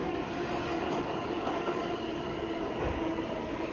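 New York City Subway R160A-2 train running at a steady pace: continuous rumbling wheel-on-rail noise with steady humming tones from the car's equipment.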